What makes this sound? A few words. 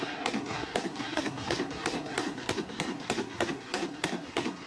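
rifle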